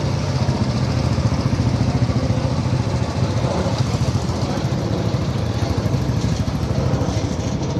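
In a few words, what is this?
motorcycle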